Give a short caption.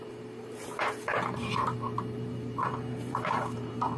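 Small plastic clicks and scrapes, scattered and irregular, as a 40-pin IDE ribbon cable connector is handled and pressed onto a sound card's pin header. A faint steady hum runs underneath.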